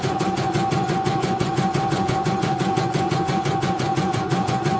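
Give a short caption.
CNY portable embroidery machine stitching a test design, the needle running in a rapid, even rhythm over a steady motor whine.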